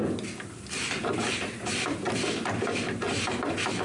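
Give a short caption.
Damaged sheet-steel section of a car's front rail area being twisted and pulled free by hand: a quick run of metal scrapes, clinks and knocks.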